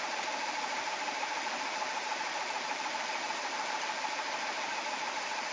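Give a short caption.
GX CS4 portable high-pressure PCP compressor running steadily under load, pumping air through an inline filter into an air rifle's bottle as it fills from 150 bar. An even mechanical whir with a steady hum-like tone and no change in level.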